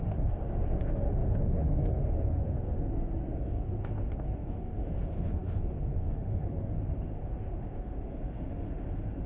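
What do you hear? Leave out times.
London Underground 1973 stock Tube trains running on the track.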